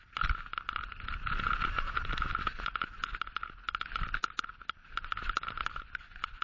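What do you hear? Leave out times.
Mountain bike riding down a rough trail: the bike rattles, with frequent sharp knocks and clatters over roots and rocks, tyres rumble, and a steady high-pitched whirr runs underneath.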